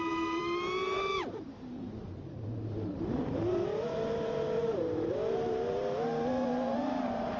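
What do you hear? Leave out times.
Brushless motors of an FPV racing quadcopter whining in flight.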